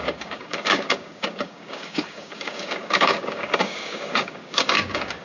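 Irregular sharp clicks, taps and knocks of stripped electrical wires being handled and pushed around inside an overhead junction box.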